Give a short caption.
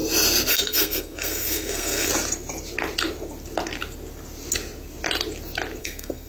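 A person biting and chewing pieces of dry edible clay (Turkestan clay tiles) close to the microphone, with irregular sharp crunches between softer chewing as the clay turns to paste in the mouth.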